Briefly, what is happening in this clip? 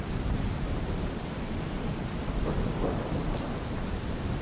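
Thunderstorm: steady rain hissing, with thunder.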